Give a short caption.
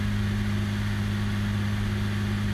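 Single-engine biplane's engine and propeller running at a steady cruise setting, an unbroken deep drone, heard from a camera on the wing with the airstream rushing over the microphone.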